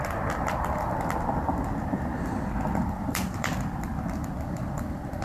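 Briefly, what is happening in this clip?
Wood campfire crackling.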